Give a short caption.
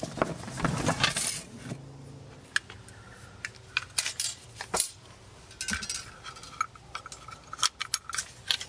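Light metal clinks, rattles and knocks of gear being handled: many separate sharp strikes at irregular intervals.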